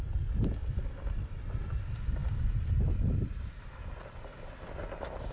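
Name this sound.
wind noise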